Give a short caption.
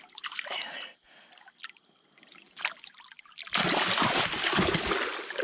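Light trickling and small splashes in shallow river water.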